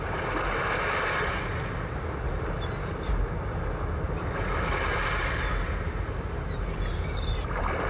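Sea waves washing in, the sound swelling and fading about every four seconds.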